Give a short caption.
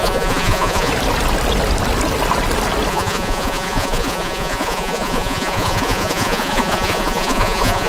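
Steady rush of flowing water.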